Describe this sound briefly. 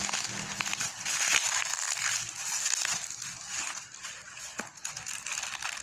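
Plastic courier mailer and black bubble wrap crinkling and rustling as a package is torn open and unwrapped by hand.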